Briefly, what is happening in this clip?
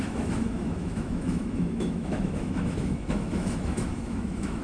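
Container freight train rolling past, its flat wagons' wheels running over the rails with repeated clicks over a steady low hum, and a few sharper knocks.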